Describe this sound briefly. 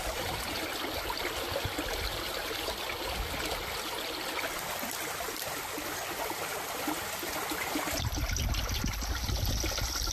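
Shallow rocky stream trickling and babbling steadily.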